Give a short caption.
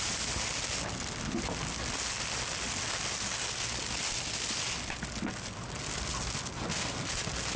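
Granular hotteok filling poured from a plastic bag into a stainless steel tray: a steady pouring hiss with small clicks and plastic crinkling.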